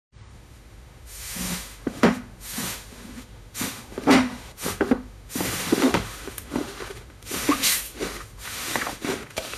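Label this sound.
slime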